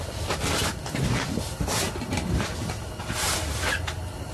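Scattered crunching and rustling, about six short bursts at uneven intervals, as a person moves about on the snow-covered ice floor of an ice-fishing tent in snow gear.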